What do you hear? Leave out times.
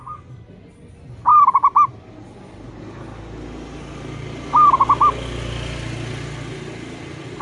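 Zebra doves (perkutut) cooing back and forth.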